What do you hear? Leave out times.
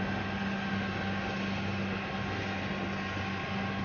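Kubota DC-70G rice combine harvester's diesel engine running steadily under load, a constant drone with no change in pitch, as the machine works through soft, sticky mud on its tracks.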